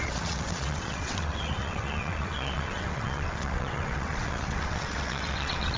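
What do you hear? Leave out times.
Steady outdoor background noise heard inside a tent.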